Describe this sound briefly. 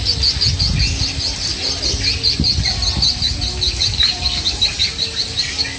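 Outdoor wildlife ambience: a continuous high-pitched, rapidly pulsing trill with scattered chirps. Low rumbles run beneath it.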